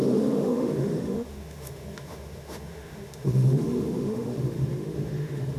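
A cat's low rumble close to the microphone, in two long stretches: one of about a second and a half, then after a pause of about two seconds, another of about three seconds.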